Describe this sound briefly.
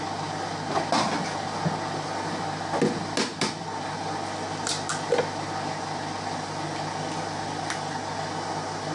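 Eggs being cracked against the rim of a plastic blender jug: several sharp taps and shell clicks at irregular moments. Under them runs the steady hum of a washing machine.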